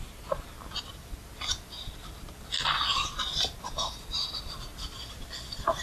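A page of a large-format book being turned by hand: the paper rustles and crackles most about halfway through, with lighter paper clicks and crinkles before and after.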